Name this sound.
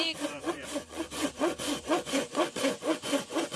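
hand saw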